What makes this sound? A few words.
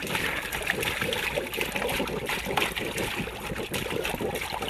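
water splashing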